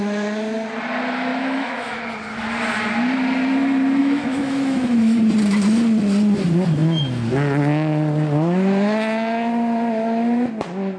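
A Peugeot 208 rally car's engine running at high revs, loud and steady. Its note dips sharply about six and a half to seven and a half seconds in as the car slows for a corner, then climbs again as it accelerates away.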